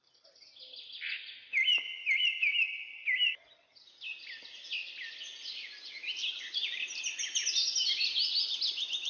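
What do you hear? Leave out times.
Birds chirping and singing in short repeated trilling phrases with quiet gaps between them.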